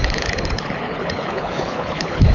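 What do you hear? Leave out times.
Spinning reel clicking as a fish is reeled in, over a steady rush of creek water, with several dull bumps of handling.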